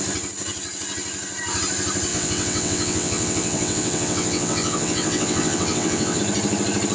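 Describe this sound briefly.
T 36 vertical band sawmill running and sawing a sengon (albizia) beam as it is fed through the blade, a steady machine drone with the hiss of the cut.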